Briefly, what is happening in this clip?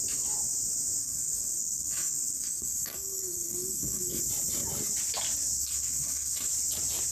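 A steady, high-pitched chorus of forest insects drones throughout. Sharp knocks cut across it.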